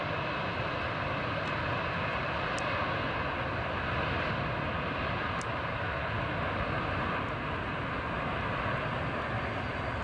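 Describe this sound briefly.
Airbus A330's twin jet engines at high power on the runway.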